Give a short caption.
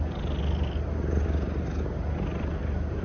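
Domestic calico cat purring while being stroked.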